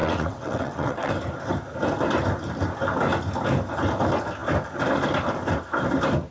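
Whirlpool FSCR90425 front-loading washing machine tumbling wet laundry in its drum during a wash cycle: an uneven run of splashing and soft thuds as the clothes drop through the water, which stops suddenly about six seconds in as the drum comes to rest.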